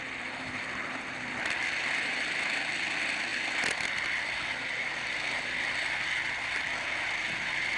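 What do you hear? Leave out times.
Steady, loud whirring of an HO scale model train's motor and wheels running on the track, picked up by a camera riding on the train.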